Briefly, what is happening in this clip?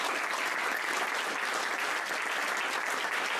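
Audience applauding: many hands clapping at an even level.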